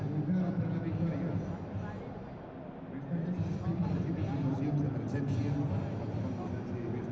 Sound effects > Human sounds and actions
#05:07 Segundo gol del Valencia (Hugo Duro; minuto 51 de partido) #08:14 Tercer gol del Valencia (Hugo Duro; minuto 53 de partido) #11:32 Cuarto gol del Valencia (Diego López; minuto 56 de partido) Second half of the match played by Valencia C.F. in Mestalla Stadium. It was a post Dana match, against Betis. Valencia won 4 to 2. Recorded using the Sony PCM M10 internal mics in Low Gain setting. With gain between 2 and 3. I still had to tweak the hottest parts with Izotope RX 11. ····················································· Segunda parte del partido del Valencia C.F. en el Mestalla. Partido post DANA, contra el Betis. Ganó el Valencia 4 a 2. Grabado con los micros internos de la Sony PCM M10 en configuración LOW Gain. Con la rosca entre el 2 y 3. Aún así he tenido que de clipar algún momento con el Izotope RX 11. Exportado en Protools a 16bits para poder subirlo aquí (limita a 1GB).